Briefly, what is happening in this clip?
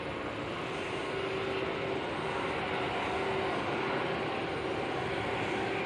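Jet airliner engines running, a steady rushing noise with a faint hum that comes and goes.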